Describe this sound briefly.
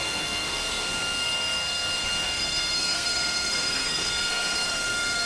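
AV-8B Harrier II's Rolls-Royce Pegasus turbofan.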